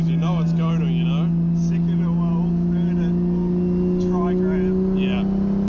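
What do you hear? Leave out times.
Car engine heard from inside the cabin under hard acceleration.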